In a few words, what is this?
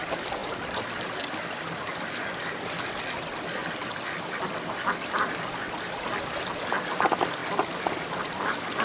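duck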